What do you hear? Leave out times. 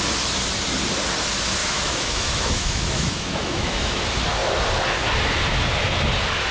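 High-pressure car-wash lance spraying water onto a car.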